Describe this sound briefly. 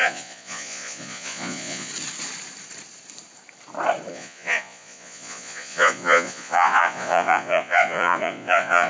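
Several dogs play-fighting.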